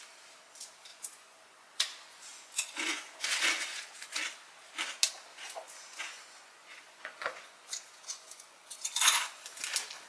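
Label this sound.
pouring dry food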